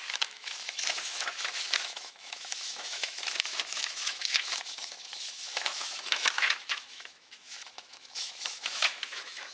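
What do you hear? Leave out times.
Printed paper sheets rustling and crinkling as they are handled and turned over, in repeated crackly bursts.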